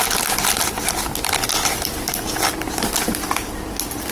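Clear plastic bags crinkling as bagged squishy toys are handled, in irregular light crackles that thin out toward the end.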